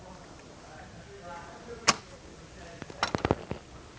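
Small metal clicks of a screw and hand screwdriver against the metal end cap of a vertical rod panic exit device: one sharp click about halfway through, then a quick cluster of clicks near the end as the screw is set in place.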